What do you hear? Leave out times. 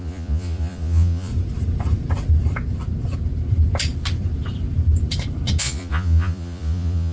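Small screwdriver driving screws into the side plate of a Penn 85 fishing reel: faint, irregular clicks and scrapes of metal on metal, a few of them sharper, over a steady low hum.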